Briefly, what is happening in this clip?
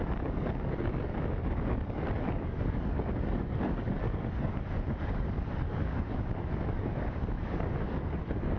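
Suzuki Boulevard cruiser motorcycle running at steady highway speed, engine and tyre noise under heavy wind rushing over the microphone. The sound holds steady, with no rise or fall in revs.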